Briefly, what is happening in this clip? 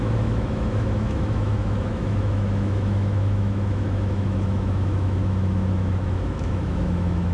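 Cessna 180's six-cylinder Continental O-470 engine and propeller droning steadily in the cockpit during the final approach and landing.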